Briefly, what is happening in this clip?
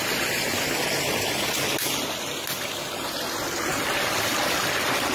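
A shallow forest stream running over rocks, a steady rush of water.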